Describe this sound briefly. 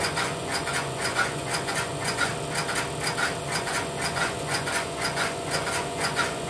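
Interrupter relays of an idle Strowger step-by-step telephone switch clicking in a rapid, even rhythm over a steady hum.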